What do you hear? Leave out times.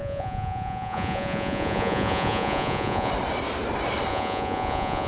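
Railway level-crossing warning signal sounding its alternating two-tone chime, high and low notes taking turns.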